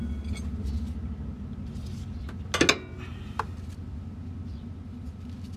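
Adjustable wrench working a tie rod end nut, with one sharp, ringing metal clink a little under three seconds in and a lighter click just after, over a steady low rumble.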